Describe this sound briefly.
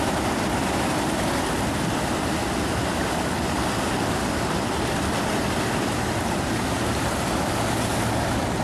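Steady rushing of a river running high with spring runoff.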